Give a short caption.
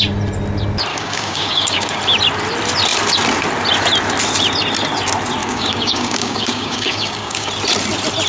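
A blue tit bathing in a bird bath.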